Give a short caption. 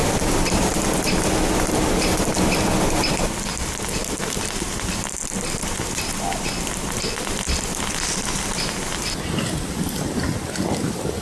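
Wood fire crackling with sharp pops over a steady rushing noise.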